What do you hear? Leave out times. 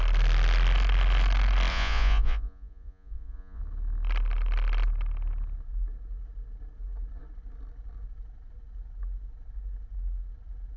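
Quad bike (ATV) engine running at low speed.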